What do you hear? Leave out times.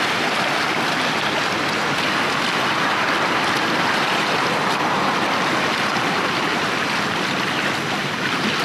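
Steady wash of small waves lapping and splashing.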